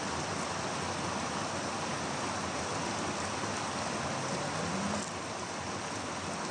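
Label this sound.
stream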